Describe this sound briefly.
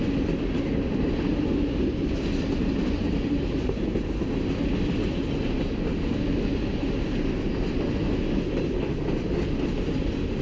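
Freight train's hopper and tank cars rolling past, a steady low rumble of steel wheels on rail.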